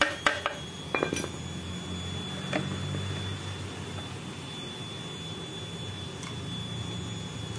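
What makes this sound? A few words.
impact tool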